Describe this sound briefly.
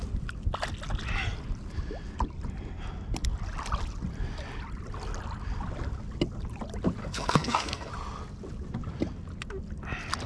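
Wind on the microphone and water lapping at a kayak's hull, with scattered sharp clicks and a few short splashy rustles from handling and unhooking a caught fish.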